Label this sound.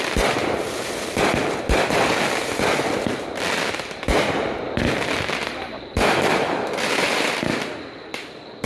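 fireworks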